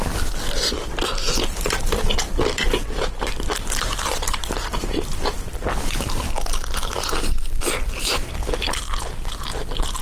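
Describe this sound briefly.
Crunching bites and chewing of pan-fried pork buns (shengjian bao), a dense run of short, sharp crackling clicks throughout.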